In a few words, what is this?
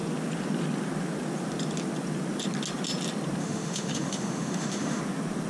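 water splash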